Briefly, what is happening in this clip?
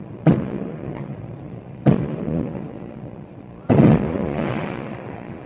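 Fireworks shells bursting overhead.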